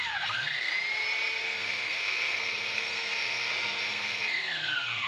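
Handheld belt sander, turned upside down on the bench, switched on: its motor whines up to speed and runs at a steady pitch, then is switched off about four seconds in and winds down with a falling whine.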